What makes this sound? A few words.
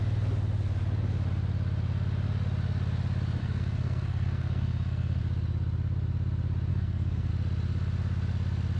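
ATV engine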